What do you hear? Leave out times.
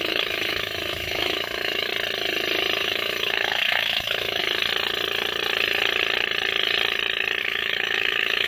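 Pneumatic rock drill hammering steadily into hard stone, a continuous rapid chatter of blows and air exhaust as it bores a blast hole.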